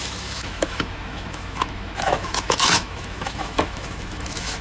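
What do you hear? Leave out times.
Thin plastic crinkling and rustling in short bursts as a disposable plastic glove kneads dough and cling film is stretched and wrapped around the dough ball.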